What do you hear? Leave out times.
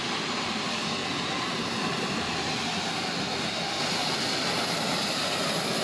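Steady drone of a small twin-engine turboprop aircraft's engines and propellers.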